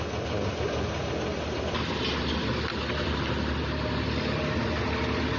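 An engine running steadily at idle as a continuous low mechanical hum, with a couple of light clicks around the middle; the hum cuts off abruptly at the end.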